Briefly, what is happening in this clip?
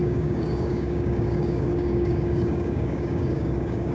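Steady engine and tyre noise inside a vehicle's cab cruising at highway speed, with a constant hum over a low rumble.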